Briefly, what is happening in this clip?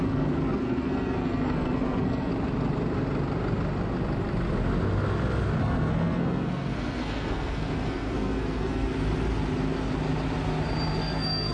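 Alexander Dennis Enviro 200 single-deck buses running and pulling through busy street traffic, engine note changing as they move off and pass, over a steady road-traffic noise.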